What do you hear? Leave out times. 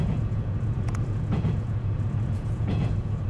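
Tosa Kuroshio Railway 9640 series diesel railcar under way, heard from the driver's cab: a steady low diesel engine note with the wheels clicking over the rail joints.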